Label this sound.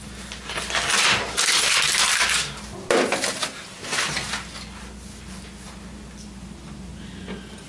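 paper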